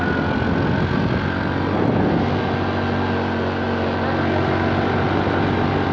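Small motor scooter's engine running steadily while riding along.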